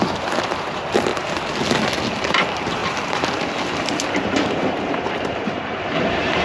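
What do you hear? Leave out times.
Chevrolet Silverado pickup towing a teardrop camper driving slowly over dry dirt and brush, its tyres crackling and popping over gravel and twigs along with the truck's running.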